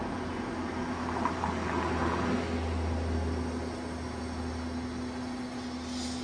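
Bascule bridge machinery humming steadily as the deck lowers, with a deep rumble that swells about halfway through and eases off toward the end.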